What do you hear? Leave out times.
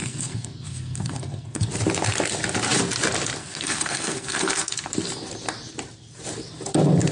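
Plastic delivery packaging and a taped cardboard box being torn open and handled, a continuous crinkling and rustling with sharp crackles and tearing.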